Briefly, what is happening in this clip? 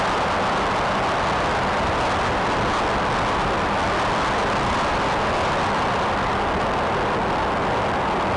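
Wind rushing over the onboard camera's microphone on an F27C Striker flying wing in flight, with the steady drone of its electric motor and propeller.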